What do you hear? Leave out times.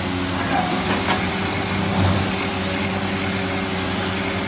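Huina 1594 remote-control excavator's electric drive motors running with a steady hum as the arm and bucket dig soil.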